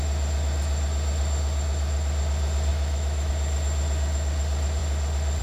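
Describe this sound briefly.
Electroputere 060-DA diesel-electric locomotive's Sulzer diesel engine running with a deep, steady drone.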